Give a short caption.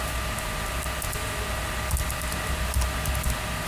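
Typing on a computer keyboard.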